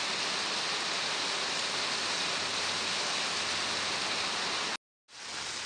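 Heavy rain pouring down on a street, a loud steady hiss. About five seconds in it cuts off abruptly, and a slightly quieter steady rush of rain and flowing floodwater follows.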